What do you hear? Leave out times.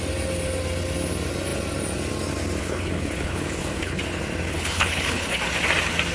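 Komatsu hydraulic excavator's diesel engine running steadily under load as it digs gravel.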